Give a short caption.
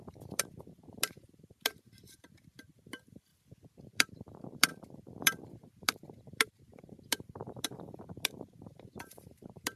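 Steady chopping.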